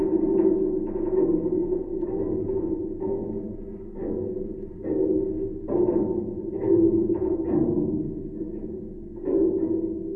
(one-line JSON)
{"title": "pohorje mountain watchtower - pohorje watchtower spiral staircase", "date": "2011-11-21 14:30:00", "description": "steps on the spiral staircase, also generator or aircon noise, contact mic recording", "latitude": "46.51", "longitude": "15.57", "altitude": "1143", "timezone": "Europe/Ljubljana"}